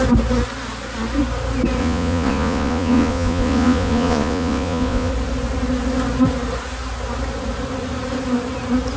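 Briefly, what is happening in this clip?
Honey bees buzzing in a steady hum over an open hive, with bees flying close past the microphone. Sharp clicks and knocks recur through it as wooden frames are worked with a hive tool.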